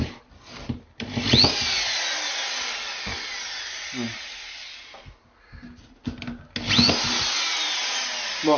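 Cordless drill boring holes through plasterboard beside a cut-out opening, in two runs of about four seconds each. Each whine jumps up as the trigger is pulled and then falls slowly. A few short knocks come before each run.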